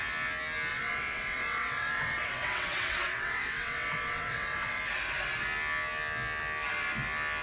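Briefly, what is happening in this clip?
Corded electric hair clippers running with a steady buzz.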